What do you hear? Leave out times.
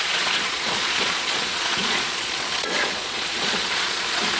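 Mixed vegetables (broccoli, cauliflower, carrot, chili) sizzling in a wok as a spatula stirs and tosses them, with a steady frying hiss and small scraping clicks of the spatula against the pan.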